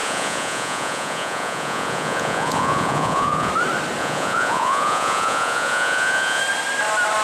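A siren whooping over the wash of surf: about two and a half seconds in, a few short rising whoops, then a long rising wail that levels off. Near the end it gives way to a steady blast of several tones at once.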